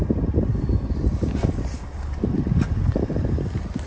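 Wind buffeting the microphone: an uneven low rumble that swells and dips.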